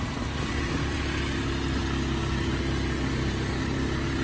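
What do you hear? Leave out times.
John Deere 8520 tractor pulling a planter across a field, its diesel engine running steadily under load with a rough low rumble.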